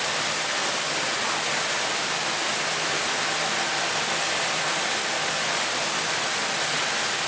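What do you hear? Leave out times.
Steady rushing of a passenger motor boat under way: the churning wake and wind noise, over a low, even engine drone.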